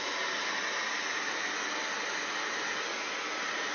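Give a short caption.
Hand-held hair dryer blowing on hair.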